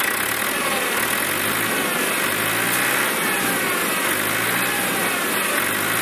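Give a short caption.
Diesel engine of an IMR-Rakovica 65 tractor, running steadily at idle.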